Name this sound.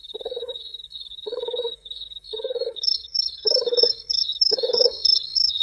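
frog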